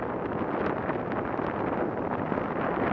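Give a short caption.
Steady rush of wind on the microphone of a moving moped, with the moped's running noise mixed in underneath.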